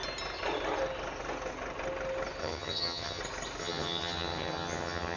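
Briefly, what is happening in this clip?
Small electric motors of a homemade mini excavator running steadily as its arm and bucket dig into gravel.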